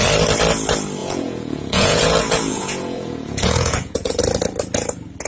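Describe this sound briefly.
Small petrol engine of a motorized kick scooter revving in short bursts, the throttle opened four or so times and dropping back to a low idle between.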